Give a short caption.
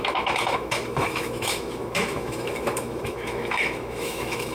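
Kool-Aid drink-mix packets being torn open and handled: scattered soft crinkles and light clicks at irregular moments.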